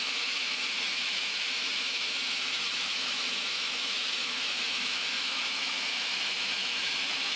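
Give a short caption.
Raimann KR 310E multi-rip saw running with its blades spinning, a steady loud machine noise with a strong high hiss.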